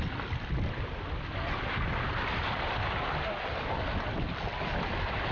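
Wind buffeting the microphone over the rushing and splashing of water along a sailing dinghy's hull under way, with the hiss growing louder about one and a half seconds in.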